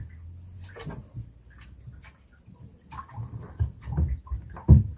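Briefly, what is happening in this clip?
Water sloshing with irregular knocks and thumps.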